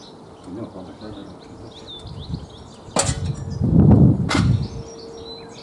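Two sharp knocks about a second and a half apart, with faint bird chirps before them and a faint steady hum after the first.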